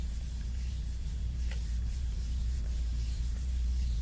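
Deck of cards being shuffled hand over hand, a faint soft rustle of card stock sliding, over a steady low electrical hum, with one small click about one and a half seconds in.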